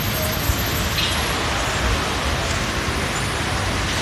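Steady urban traffic noise, an even roar with a fluttering low rumble.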